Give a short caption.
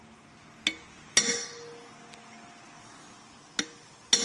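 Hammer driving a steel punch against a nut on an Isuzu Elf truck's wheel hub, staking the nut so it cannot work loose.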